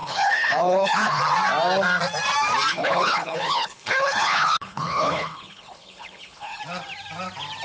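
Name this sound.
poultry flock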